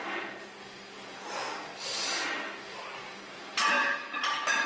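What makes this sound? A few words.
gym equipment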